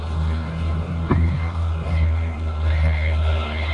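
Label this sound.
reversing beeper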